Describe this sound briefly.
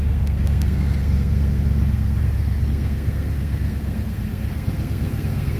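A 1996 Dodge Ram 1500's 5.2-litre V8 idling steadily, heard at the tailpipe.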